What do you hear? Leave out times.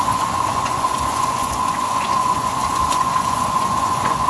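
Food frying in oil in a pan: a steady sizzle with a few scattered pops, over a constant high whine.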